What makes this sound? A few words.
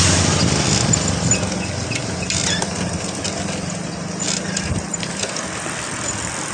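road traffic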